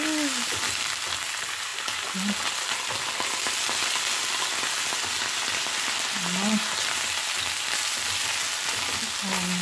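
Ham slices and a hotdog frying in oil in a nonstick pan: a steady sizzle with fine crackling spatter, while a wooden spatula pushes the meat around.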